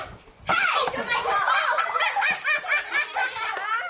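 Several children's voices talking and calling out over one another in high-pitched, excited chatter, starting a little under a second in.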